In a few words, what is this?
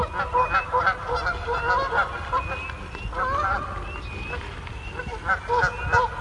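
goose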